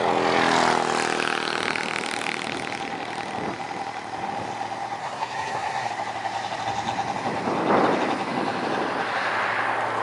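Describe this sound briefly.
Road traffic passing close by.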